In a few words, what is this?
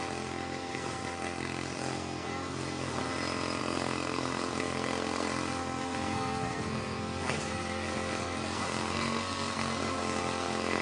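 brush cutter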